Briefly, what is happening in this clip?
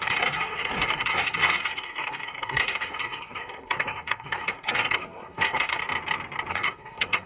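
Metallic rattling and clunking of a wire crab pot and gear in a small boat, many quick knocks and clicks.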